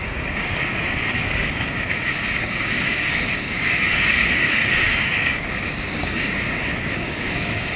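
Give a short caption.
Airflow rushing over a paraglider pilot's helmet-mounted camera microphone in flight: a steady hiss that swells now and then.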